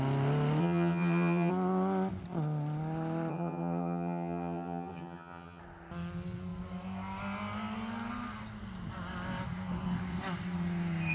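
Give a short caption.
Rally cars at full throttle on a special stage, one after another. The engines rev up and drop back again and again through gear changes, with a few short sharp cracks between the revs.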